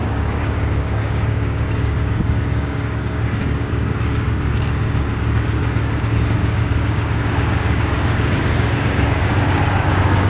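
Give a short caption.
Freight train led by a GE B23-7 diesel locomotive approaching, its diesel engines running with a steady low drone.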